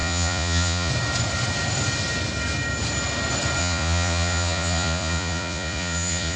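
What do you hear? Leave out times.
Diesel locomotives of a loaded coal train rumble past at a level crossing, with a whine rising as they approach.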